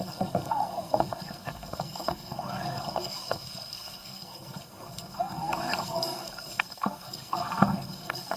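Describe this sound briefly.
Musto Skiff sailing dinghy moving through the water: water rushing and splashing along the hull.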